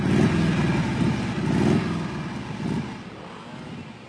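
Motorcycle engine running, loud at first and fading steadily over the last two seconds as it moves away.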